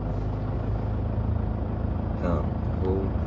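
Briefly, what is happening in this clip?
Steady low hum of a car, heard from inside the cabin.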